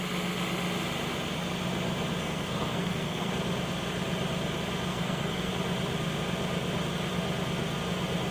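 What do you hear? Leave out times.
CNC-converted TM20VL/G0704 benchtop mill with a belt-drive spindle, cutting aluminium with an end mill: a steady machining hum over a dense hiss from the cut and flying chips.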